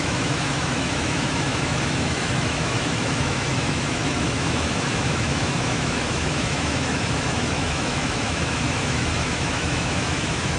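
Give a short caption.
LeisuWash touchless automatic car wash machine running.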